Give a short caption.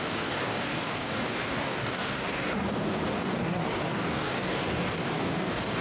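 Traffic driving through deep flood water on a highway: a steady rush of tyres splashing and engines running, with abrupt shifts where the footage is cut.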